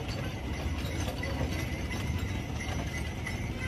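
Bullock cart rolling along a road: a steady rumble and rattle from its wheels, with the bullock's hooves clopping.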